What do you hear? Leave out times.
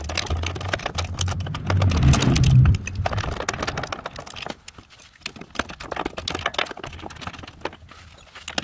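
A Craftsman ratcheting wrench turning out half-inch bolts on a riding mower's transmission bracket: a long run of quick, light metal clicks.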